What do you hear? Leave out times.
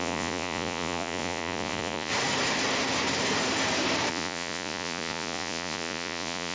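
Railway station platform noise: a standing train's steady low hum over the general din of the station, with voices in the background.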